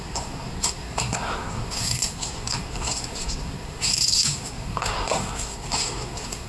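Scissors snipping thin patterned designer paper, cutting small notches for glue tabs. A series of faint, short snips, the loudest a little before four and a half seconds in.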